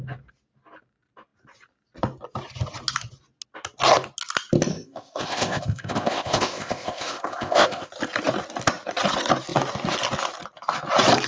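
Cardboard trading-card blaster boxes being torn open and their foil-wrapped packs pulled out and handled: a dense run of crinkling and tearing with many sharp clicks, starting about one and a half seconds in.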